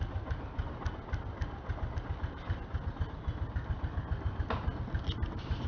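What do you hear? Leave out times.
Yamaha Mio Soul scooter's single-cylinder four-stroke engine, bored up to 135 cc, idling with a steady fast low throb.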